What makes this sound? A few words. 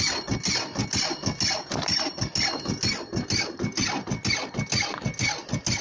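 dry washer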